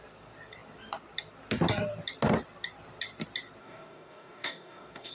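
Small pink plastic compact case handled as an ASMR trigger: scattered sharp plastic clicks and taps, the loudest a little under two and a half seconds in.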